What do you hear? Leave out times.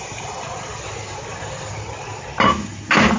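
Kitchen knocks around a frying pan.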